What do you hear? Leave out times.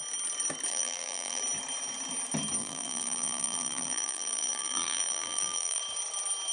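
Twin-bell alarm clock ringing without stopping, a steady high ring.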